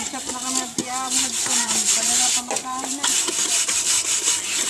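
A hand scrubbing the soot-blackened bottom of a metal rice pot with a wet, gritty paste: a rough, scraping rub. A person's voice talks over it for the first few seconds, and a few sharp knocks come through.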